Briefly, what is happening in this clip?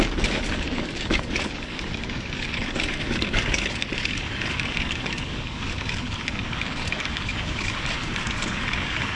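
Mountain bike riding on a dirt trail, heard from on the bike: steady tyre rumble and wind noise with frequent rattles and knocks as the bike goes over bumps.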